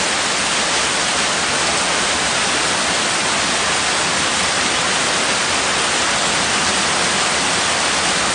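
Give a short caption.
Heavy rain in a steady downpour: a dense, even hiss that does not let up.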